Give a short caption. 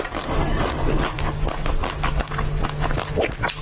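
Frozen basil-seed ice being bitten and chewed, with a dense, irregular run of sharp crunches and cracks.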